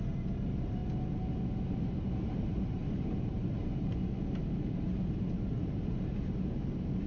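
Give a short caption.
Cabin sound of a Boeing 777-200ER's GE90 turbofans spooling up to takeoff thrust.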